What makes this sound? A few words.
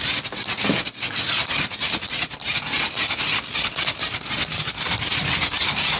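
rustling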